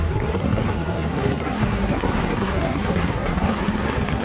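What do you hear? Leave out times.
A high-rise building implosion: demolition charges crackle and the collapsing structure makes a long, loud, continuous rumble.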